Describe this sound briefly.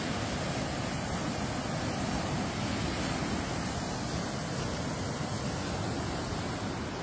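Fast brown floodwater rushing through a concrete culvert and over the fields, a steady noise, with wind buffeting the microphone.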